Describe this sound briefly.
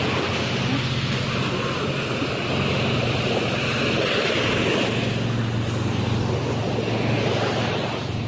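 Small waves breaking and washing up on a sandy beach, a steady surf sound, with brief voices now and then.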